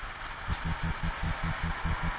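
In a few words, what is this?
tram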